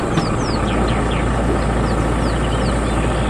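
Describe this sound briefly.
Vehicle engine idling steadily, with birds chirping over it.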